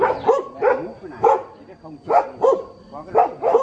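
A dog barking repeatedly: about ten short barks at uneven intervals.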